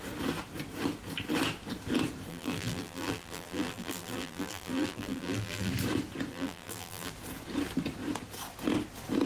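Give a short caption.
Close-miked crunching of compacted shaved ice being bitten and chewed.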